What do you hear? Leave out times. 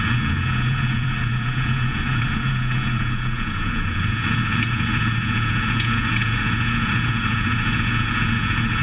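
WISSOTA modified race car's V8 engine running at low speed, heard from inside the car.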